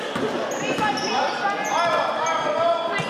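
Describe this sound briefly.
Basketball game in an echoing gym: a ball dribbling on the hardwood floor, sneakers squeaking, and players and spectators calling out.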